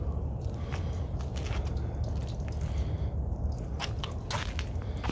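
Handling noise from a handheld phone being moved around outdoors: a steady low rumble with scattered soft clicks and crackles.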